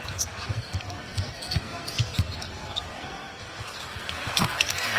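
A basketball dribbled on a hardwood arena floor: a steady run of low bounces, about two to three a second, over arena crowd noise. The crowd noise swells about four seconds in.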